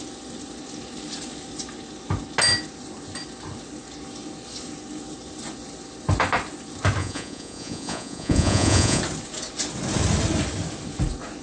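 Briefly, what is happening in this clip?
Metal utensils clinking sharply against dishes several times, ringing briefly, over a faint steady sizzle of beef slices frying in a cast iron skillet.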